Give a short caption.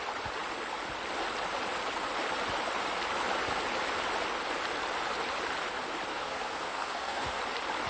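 Steady rush of falling water, a waterfall splashing into a pool.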